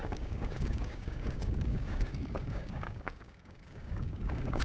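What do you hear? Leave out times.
Mountain bike riding down a wet, rocky dirt singletrack: tyres rolling and sliding over dirt, roots and stones, with the bike's chain and parts rattling and knocking over a steady low rumble.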